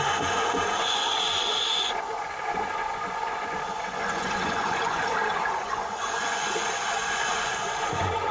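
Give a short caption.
Scuba diver breathing through a regulator underwater: a hissing inhale.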